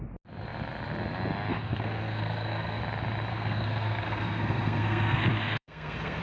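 Diesel engine of a tandem-axle dump truck running steadily as the truck drives up, a low hum growing slowly louder. The sound cuts out abruptly about half a second in and again near the end, where the footage is edited.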